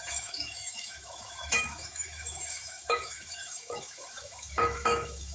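A spoon stirring vegetables in an aluminium pot, scraping and knocking against the pot, with several sharp knocks; the loudest two come in quick succession about four and a half seconds in. Under it, a steady hiss of the vegetables frying in oil.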